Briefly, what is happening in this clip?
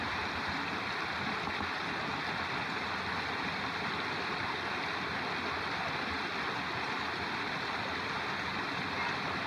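Shallow mountain stream rushing and splashing over boulders and small cascades, a steady loud water noise.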